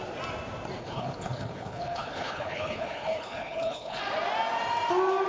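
Basketball dribbled on a hardwood gym floor during play, amid players' and spectators' voices echoing in a large hall, with a louder call or shout near the end.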